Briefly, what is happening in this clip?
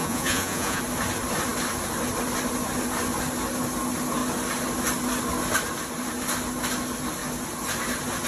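ZCS 600 plastics grinder running steadily with a constant hum while plastic shovel parts are fed into it. Irregular sharp cracks and clatters sound as the parts are ground.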